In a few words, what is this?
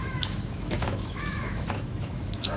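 crow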